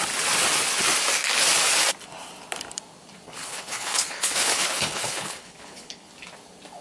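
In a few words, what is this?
plastic bag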